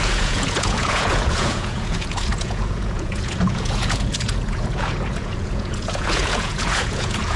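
Small fishing boat at sea: a low, steady motor hum under wind buffeting the microphone and water splashing, with a few brief louder gusts or splashes.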